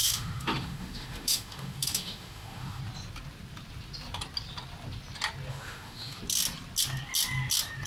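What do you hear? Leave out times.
Ratchet wrench clicking as a bolt on the engine is turned.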